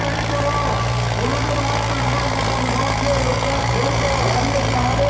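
Diesel tractor engine running at a steady, unchanging pitch.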